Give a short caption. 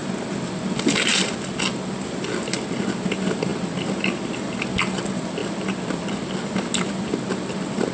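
Close-miked eating sounds of a person chewing spaghetti with meat sauce and garlic bread.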